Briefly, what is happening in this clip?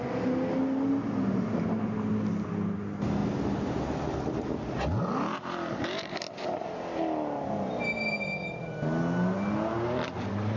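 Several Chevrolet Corvette V8s (C6 and C7) accelerating hard one after another, each engine's pitch climbing and dropping back at the gear changes.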